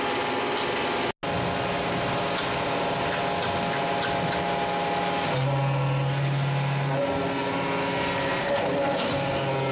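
Alpha 503D-17L 500-ton powder compacting press running while pressing powder metal parts: a loud, steady machine hum with many held tones and a few light clicks. The sound cuts out for an instant about one and a half seconds in, and a deeper hum swells for a second or two just past the middle.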